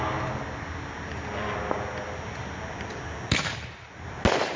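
A 1-inch canister firework shell fired from a mortar tube over a steady low background hum. A sharp launch bang comes about three and a half seconds in, then the shell bursts overhead with a second, slightly louder bang about a second later.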